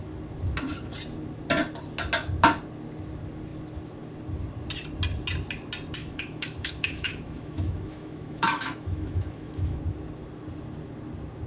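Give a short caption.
Metal spoons clinking against metal as pizza sauce is scooped and spread on a dough base.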